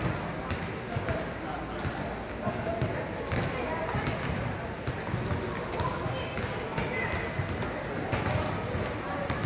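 Basketballs bouncing on a hardwood gym floor, irregular sharp thuds several times a second, over the indistinct chatter of people in the gym.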